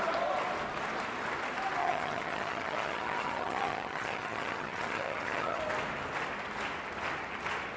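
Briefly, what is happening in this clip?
Theatre audience applauding a ballet dancer's bow, with voices calling out over the clapping.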